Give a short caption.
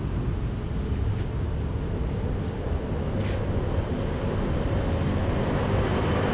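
City road traffic: cars and motorbikes driving past in a steady wash of tyre and engine noise.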